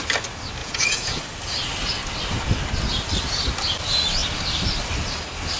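Birds chirping repeatedly in the background, with a few light clicks and knocks near the start as the plastic dipstick cap is worked off the mower's Briggs & Stratton engine to check the oil.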